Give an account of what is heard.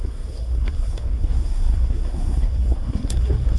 Sound effects > Vehicles
100525 2240 ermesinde carro tascamdr-40x 001
Sunday, May 11th Around 6:20 pm In Ermesinde Car (fx-v) Tascam dr-40x recorder Recorded outdoors, close to the sound source 100525_2240_ermesinde_carro_tascamdr-40x_01
car, driving, vehicle